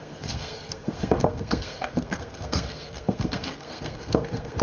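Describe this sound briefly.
Hands kneading a soft, freshly oiled yeast dough in a plastic bowl.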